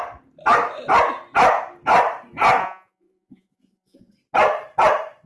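Puppy barking at a cat: a run of seven loud barks at about two a second, a pause of about a second and a half, then three more barks.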